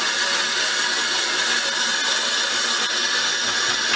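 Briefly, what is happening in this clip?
Narrow-gauge saddle-tank steam locomotive Welsh Pony blowing off steam at its safety valves: a loud, steady hiss with several whistling tones in it, the sign that the boiler is at full pressure.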